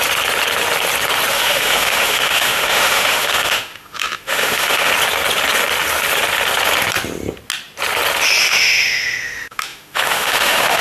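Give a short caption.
Small electric gear motors and plastic tracks of a building-block toy robot running on a wooden floor, a faint rattling hiss in several stretches that stop abruptly.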